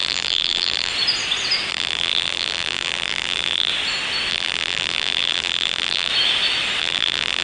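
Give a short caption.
Small forest songbirds singing in the background, many short high chirps and trills, over a steady hiss.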